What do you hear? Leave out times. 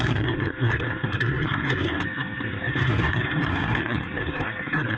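Rally car engine running hard, heard very loud from inside the stripped cabin, with road noise from the dirt track; it stays steady with no clear revving up or down.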